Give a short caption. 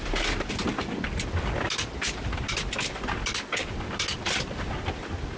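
Torque wrench clicking as car wheel nuts are torqued up: irregular runs of sharp metallic clicks.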